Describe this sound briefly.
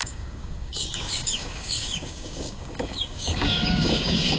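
Birds calling with short, repeated clucking notes over a low rumble of wind on the microphone.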